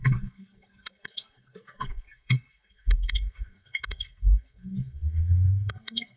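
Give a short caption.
Computer mouse buttons clicking a dozen or so times, often in quick pairs, with low dull thumps and rumbles in between.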